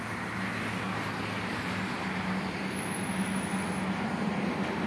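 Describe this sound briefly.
Dubai Tram (Alstom Citadis) running past on its tracks.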